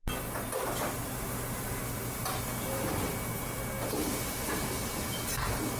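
Steady hum of commercial kitchen equipment, with scattered knocks and clatters of utensils and dishes on a stainless steel counter. There are about six in all, and the sharpest comes near the end.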